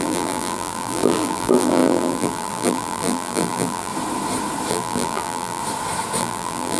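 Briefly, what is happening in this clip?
Coloured pencil scratching faintly on paper in short, irregular flicking strokes, with a few sharper ticks among them.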